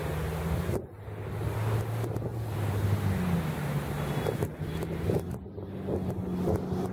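Wind buffeting the microphone over the low, steady drone of a distant engine: a 1999 Jeep Cherokee XJ with an APN header, high-flow cat and Magnaflow Magnapack exhaust, running at low revs far off.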